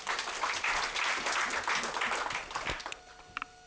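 Brief applause from a small audience, a dense patter of hand claps that dies away about three seconds in.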